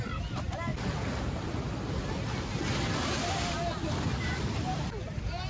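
Wind buffeting the microphone, swelling in a stronger gust about three seconds in, over the chatter of a crowd of voices.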